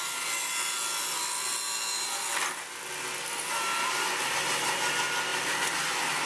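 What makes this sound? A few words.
table saw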